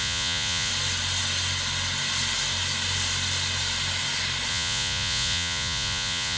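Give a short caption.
Steady mechanical hum with a constant hiss from the Norfolk & Western Class J 611 steam locomotive standing with steam up.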